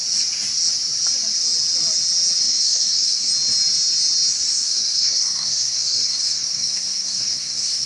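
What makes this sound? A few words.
insects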